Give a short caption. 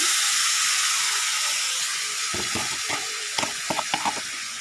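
Freshly poured teriyaki sauce (soy sauce, honey, sugar and vinegar) sizzling and bubbling in a hot pan around pan-fried chicken, the sizzle slowly dying down as the sauce settles.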